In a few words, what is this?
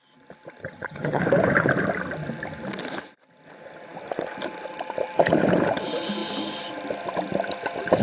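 water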